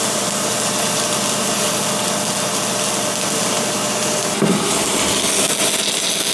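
Wagyu flap steak searing in a hot pan on an induction burner, sizzling steadily. There is a single knock a little past four seconds in, and after it the sizzle grows louder.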